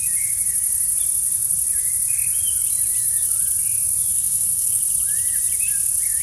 Soundscapes > Nature
orthoptères Field
Orthoptera - crickets, cicadas, grillons... - singing in a glade, 8PM, june 2025, Bourgogne. Birds in the background.
birds, bourgogne, cicadas, crickets, field-recording, insects, nature, Orthoptera, summer